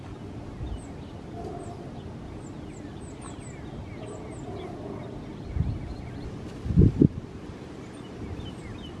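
Wild birds chirping and singing, many short high calls repeating over a steady background noise, with a few loud low thumps about five and a half and six and a half seconds in.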